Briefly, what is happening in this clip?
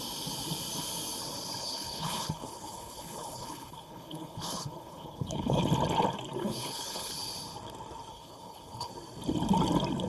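A diver breathing through a scuba regulator underwater: a hiss on each inhalation.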